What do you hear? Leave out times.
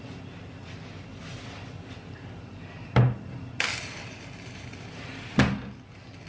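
A heavy pot handled and set down on a glass-top hob.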